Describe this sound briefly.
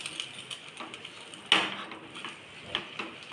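Wooden spatula stirring a thick cornflour-and-sugar halwa mixture in a stainless steel pan, with irregular scrapes and knocks against the pan.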